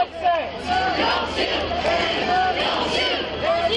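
Crowd of protesters shouting, many raised voices overlapping at once.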